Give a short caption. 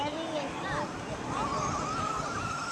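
Traxxas Rustler RC truck's Velineon brushless electric motor whining at a distance, the pitch gliding up and down as the throttle is worked, with the motor system set to Training Mode.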